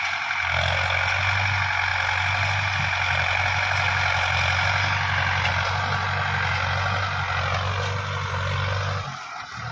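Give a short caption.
Mahindra tractor's diesel engine running under heavy load as it pulls a trailer piled with sugarcane.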